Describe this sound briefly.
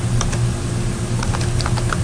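Computer keyboard keystrokes: a scatter of separate clicks as a serial number is typed in, over a steady low hum.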